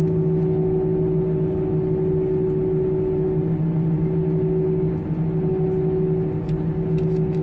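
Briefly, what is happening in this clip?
Airbus A320 cabin noise while taxiing: the engines at idle give a steady hum with two strong steady tones, one low and one a little higher, unchanging throughout.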